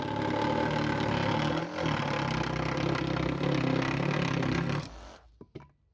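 Cordless saw running on an 18 V lithium-ion battery pack, cutting through a wooden board for about five seconds before it stops. A few light knocks follow.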